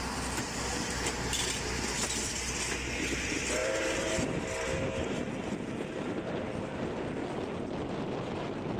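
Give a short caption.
Stainless-steel passenger cars rolling past on jointed track with a steady clatter of wheels on rails.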